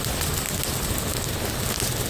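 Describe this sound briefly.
Campfire of dry sticks and branches burning: a steady rush of flame with many sharp, irregular crackles and pops.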